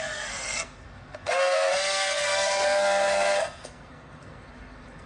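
Battery-powered handheld strapping tool on a plastic strap around a baled load. Its motor runs twice: first a short whine that falls in pitch, then, after a brief pause, a louder steady whine for about two seconds, ending with a click. This is the tool tensioning and sealing the strap.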